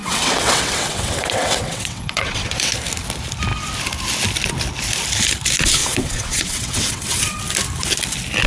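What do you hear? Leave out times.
Long-handled loppers snipping through small branches: a series of sharp snaps.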